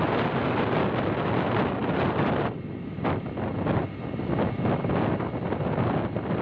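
Wind buffeting the microphone on a moving motorcycle, a loud gusting rush over the ride's road noise, easing briefly about two and a half seconds in.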